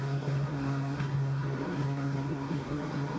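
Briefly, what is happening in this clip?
Boat engine running steadily: a constant low hum with a few fainter steady tones above it.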